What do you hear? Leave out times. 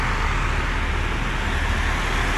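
Road traffic passing: city buses, including a Zhongtong articulated bus, along with cars and motorbikes.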